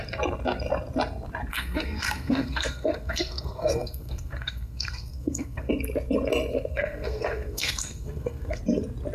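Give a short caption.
Close-miked wet chewing and lip smacking of chewy stir-fried webfoot octopus, full of sharp irregular clicks and squelches.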